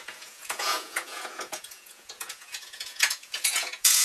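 Irregular metal clicks, clacks and rattles from a bread slicer being handled on its fold-out metal swing-arm base while it is unfastened. A sharp knock comes right at the start, and a louder clatter comes just before the end.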